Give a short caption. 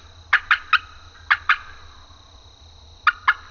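Osceola wild turkey gobbling, loud.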